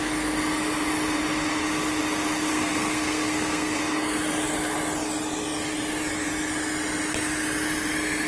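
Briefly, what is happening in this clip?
Hot air rework station blowing steadily with a constant hum while desoldering parts from a laptop motherboard.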